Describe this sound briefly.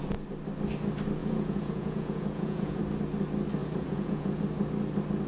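A steady low hum with a few faint ticks.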